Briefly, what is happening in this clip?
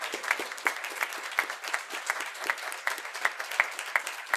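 A roomful of people applauding, with sharp individual hand claps standing out.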